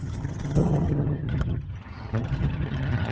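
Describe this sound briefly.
Mountain bike rolling fast down a dirt trail, its tyres running over dirt and leaves and the bike knocking and rattling over bumps, with wind buffeting the camera microphone.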